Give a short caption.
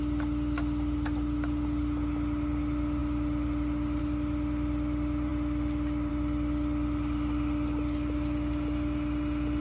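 Tow truck engine idling with a steady hum, while a ratchet tie-down strap is threaded and handled at the wheel-lift cradle, giving a few light metallic clicks.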